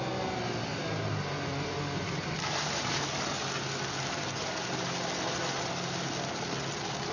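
Onboard sound of a 2014 Lotus Renault Formula 1 car's turbocharged V6 running at low revs as the car slows. About two and a half seconds in, it runs into a gravel trap, and a steady loud hiss of tyres ploughing through the gravel joins the engine.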